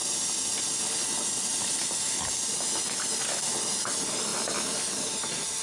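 Handheld gas torch flame hissing steadily while it heats copper refrigeration tubing to free its brazed joints. A few light metallic clicks and taps from the tubing being handled.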